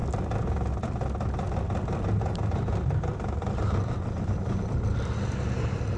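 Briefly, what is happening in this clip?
Boat motor running steadily at idle, a constant low rumble.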